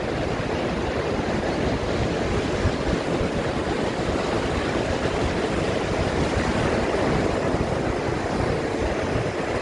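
Ocean surf breaking offshore and washing up a sandy beach, a steady, continuous rush of waves.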